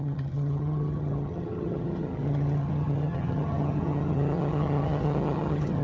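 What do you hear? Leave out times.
2012 Ford Escape Limited heard from inside the cabin.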